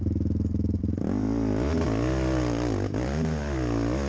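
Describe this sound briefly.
Quad ATV engine heard from the rider's seat.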